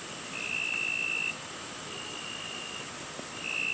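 A high, steady tone about a second long, repeated at intervals of about a second, alternately louder and fainter, over a constant faint high hiss.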